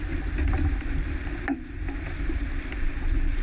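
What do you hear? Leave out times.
Steady rush of wind and water on a small sailboat under sail, with wind rumbling on the microphone. Scattered sharp knocks and clicks break through it.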